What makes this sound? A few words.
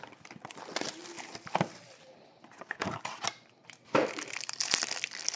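card pack wrapper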